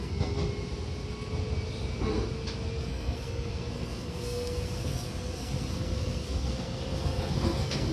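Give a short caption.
Seibu 2000 series electric train accelerating, heard from inside the car.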